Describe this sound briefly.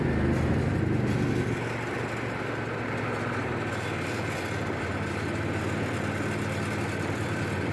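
Small utility vehicle driving along, its engine running steadily under a continuous rush of road and wind noise.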